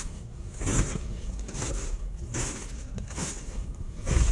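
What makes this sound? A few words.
footsteps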